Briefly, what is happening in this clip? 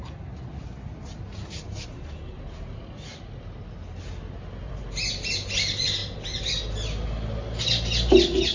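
Ringneck parakeet giving harsh, rapid squawks in short runs, about six runs with pauses between them.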